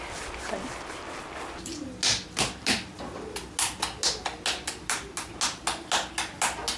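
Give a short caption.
Hands patting corn masa into a tortilla by hand.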